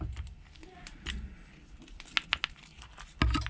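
Scattered small clicks and taps of metal tweezers and gloved hands working on an iPhone 12 Pro's display assembly, prying a flex cable free, with a louder knock near the end as the screen is handled.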